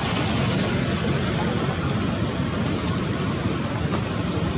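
A bird repeating a short, sharp, high chirp about every second and a half, four times, over a steady rushing background noise.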